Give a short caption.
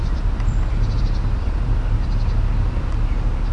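Outdoor ambience: a steady low rumble.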